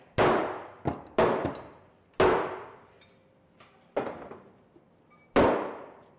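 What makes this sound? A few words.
metal clang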